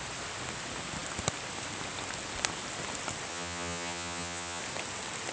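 Steady rain falling, an even hiss with a few sharp ticks.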